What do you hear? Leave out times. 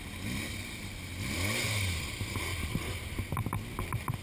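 Motorcycle engine at low speed, its revs rising and falling as it is ridden slowly through a tight slalom. Several clusters of sharp knocks stand out louder than the engine.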